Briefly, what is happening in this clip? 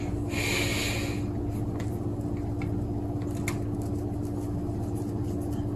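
Steady low hum.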